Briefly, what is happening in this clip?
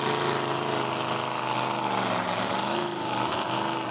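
Lifted 4x4 mega truck's engine revving hard as the truck churns through a mud pit.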